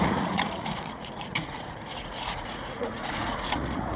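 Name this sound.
car traffic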